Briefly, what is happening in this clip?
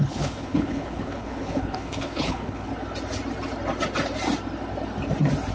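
Scattered faint knocks and clatters of a person moving about a small room and rummaging for a spoon.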